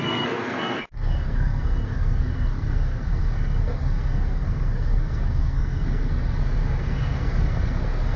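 Reversing alarm of an articulated truck beeping about twice a second as the truck backs up, over the low rumble of its engine, which grows louder about a second in.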